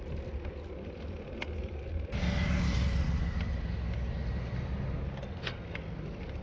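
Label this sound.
bicycle tyres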